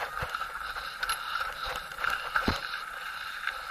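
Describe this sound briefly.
Riding noise from a bicycle rolling along a paved lane: a steady whir.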